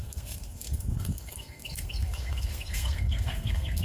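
A bird calling in quick runs of short, high, falling notes, several a second, starting about one and a half seconds in, over a steady low rumble.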